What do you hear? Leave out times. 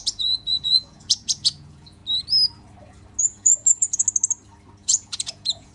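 Male purple-throated sunbird (kolibri ninja) singing non-stop in a rapid chatter of sharp, high chirps and short trills.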